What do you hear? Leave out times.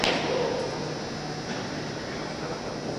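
Weightlifting competition hall ambience: indistinct voices over a steady background, broken by scattered sharp thuds and knocks.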